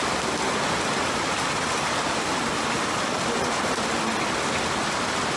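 Steady rain falling on wet paving blocks: a dense, even hiss with a few individual drop splashes ticking through it.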